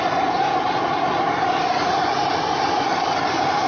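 A handheld heat tool blowing steadily on heat-shrink tubing over the crimped end of a steel guy wire: a constant rushing noise with a strong steady hum in the middle.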